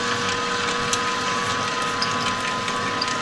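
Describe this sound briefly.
Electric stand mixer running with a steady motor whine, its wire whisk beating chocolate batter in a stainless steel bowl.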